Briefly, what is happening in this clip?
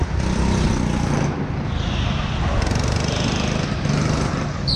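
Go-kart engine running under load, rising and falling in pitch as the kart drives through corners.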